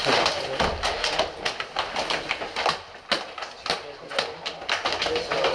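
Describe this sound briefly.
Team changing-room commotion.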